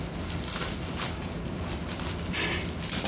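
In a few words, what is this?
plastic wrap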